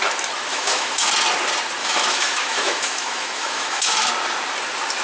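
Sharp metallic clinks of a small tin can knocked against the rim of a stainless steel stockpot to shake out its contents: a light tap and a louder clink about half a second in, and another loud clink about three and a half seconds in.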